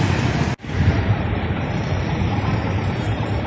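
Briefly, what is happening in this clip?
Street traffic.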